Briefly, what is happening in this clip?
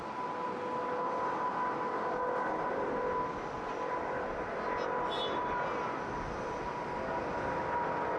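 Boeing 777 airliner's twin turbofan engines at takeoff thrust as the jet rolls down the runway and lifts off.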